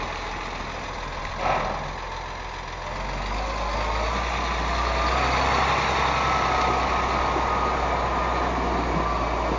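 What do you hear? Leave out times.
2015 Massey Ferguson 7624's 7.4-litre AGCO Power diesel running as the tractor drives up, growing louder and deeper as it comes close.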